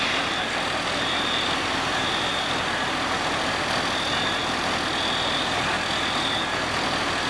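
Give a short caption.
Fire engine diesel engines idling steadily as a loud, even rumble.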